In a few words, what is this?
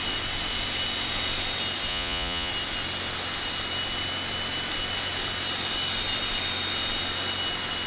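power tool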